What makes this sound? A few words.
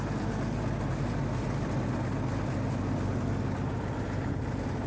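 tractor engine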